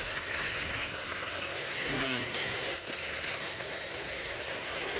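Water gushing steadily from a plastic pipe outlet into a concrete irrigation channel, fed by a solar-powered pump. The flow is weaker than usual, which the owner puts down to the solar panels not having been cleaned.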